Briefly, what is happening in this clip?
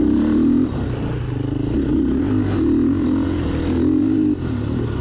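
Honda CRF four-stroke dirt bike engine ridden hard, its note climbing and dropping over and over as the throttle is opened and closed through the gears.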